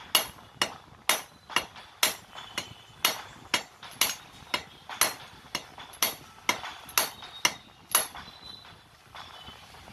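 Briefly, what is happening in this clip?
A hand hammer strikes the metal barrel housing of a dismantled 5 kg demolition hammer, working it apart.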